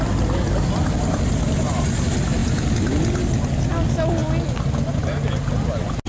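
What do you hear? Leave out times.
Camaro ZL1's supercharged V8 idling close by with a steady low note.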